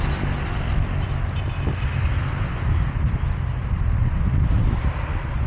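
Steady road traffic noise from cars on the road alongside, with wind rumbling on the microphone.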